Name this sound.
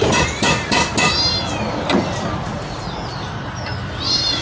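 knocks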